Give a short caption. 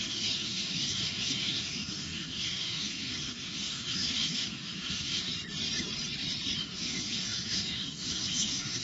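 A sand martin colony calling: a continuous dense chatter of many dry, high twitters from birds at their nest burrows.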